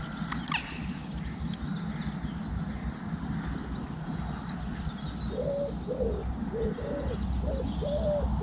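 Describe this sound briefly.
Several small birds chirping and singing.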